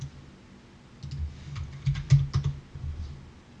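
Keys tapped on a computer keyboard: an irregular run of clicks with dull low thuds, starting about a second in and stopping shortly before the end.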